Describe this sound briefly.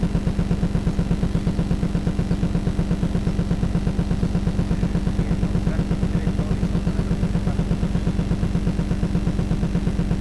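Steady low machine hum with a fast, even pulsing, unchanged throughout.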